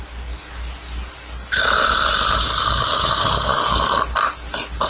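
Snoring: a long, breathy snore starts about one and a half seconds in and carries on, with a sharp click near the end.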